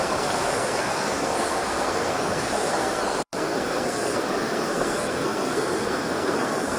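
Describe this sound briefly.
Shallow stream water rushing over rocks, a steady even rush.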